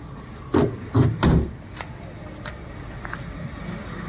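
Tailgate of a Maruti Suzuki Alto 800 hatchback being brought down and slammed shut: two lighter thuds, then one heavy slam about one and a half seconds in.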